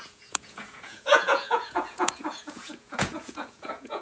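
People laughing hard in quick, breathy bursts, with a single thump about three seconds in.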